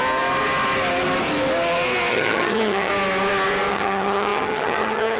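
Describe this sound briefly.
Several 600cc micro sprint car engines revving loudly as the cars circle, their pitch rising and falling with each pass and turn, several engines overlapping.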